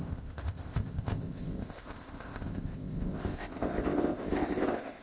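Snowboard scraping and chattering down an icy, hard-packed snowy road: a loud continuous rasp with small clacks, plus wind on the microphone. It grows louder for a stretch about three and a half to four and a half seconds in. The surface has turned to ice rather than soft snow.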